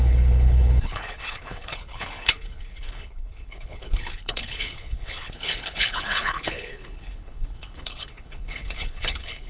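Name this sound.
metal clinking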